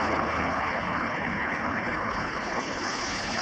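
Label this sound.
vehicle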